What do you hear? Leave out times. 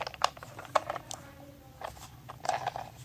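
Plastic toy train handled and turned over in the hands.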